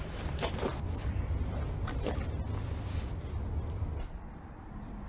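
Footsteps and a few sharp clicks and knocks as someone steps through a doorway, over a low steady hum that cuts off about four seconds in.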